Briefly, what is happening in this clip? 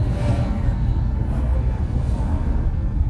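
Car driving on the road: a steady low rumble of engine and tyres.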